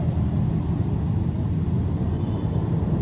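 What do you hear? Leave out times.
A motor vehicle's engine runs nearby with a steady low hum.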